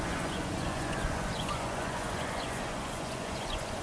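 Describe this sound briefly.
A diesel-hauled passenger train rolling away into the distance.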